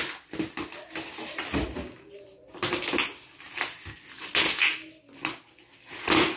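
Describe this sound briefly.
Plastic wrapping and packing tape on a cardboard box being cut with a knife and torn and peeled away: irregular crinkling, ripping and sharp crackles.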